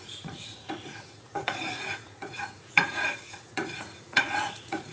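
Wooden spoon stirring and scraping whole coriander seeds around a dry nonstick frying pan, the seeds rattling and sliding over the pan surface in repeated strokes about one or two a second. The seeds are being dry-roasted on a low flame with constant stirring so they do not burn.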